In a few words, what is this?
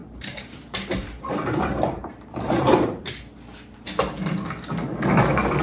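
laminate roller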